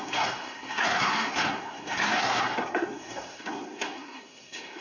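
A motorhome's wheels rolling over the plank deck of a floating pontoon bridge: a series of clattering knocks, loudest about one and two seconds in, fading as it moves away.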